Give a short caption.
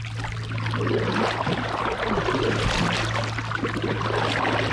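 Kayak paddle strokes: water splashing and dripping off the paddle blades as they dip on alternate sides.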